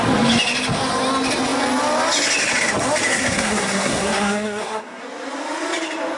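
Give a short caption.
Group B rally car engines, an Audi Sport Quattro among them, revving hard and falling back in pitch again and again through gear changes as the cars pass on a tarmac stage. Several short passes follow one another.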